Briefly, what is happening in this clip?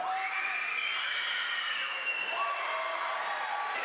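Live basketball game sound in a crowded gym: a steady din of crowd voices and shouts, with a basketball bouncing on the hardwood floor.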